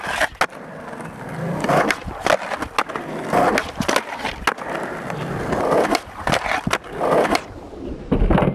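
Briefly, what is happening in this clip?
Skateboard wheels rolling over concrete, with a dozen or so sharp wooden clacks of the board popping and landing, and trucks scraping as they grind along ledge and bowl edges.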